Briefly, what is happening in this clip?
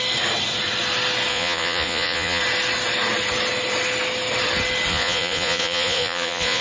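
Vacuum cleaner with a crevice nozzle running over sofa upholstery.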